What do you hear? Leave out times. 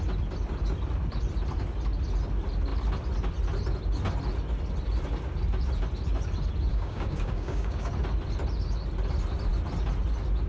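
Diesel locomotive running at speed, heard from inside the cab as a steady low rumble of engine and wheels on the rails.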